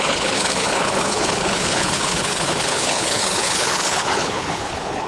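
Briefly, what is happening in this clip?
Bulleid Battle of Britain class steam locomotive 34067 'Tangmere' approaching at speed with a train of coaches.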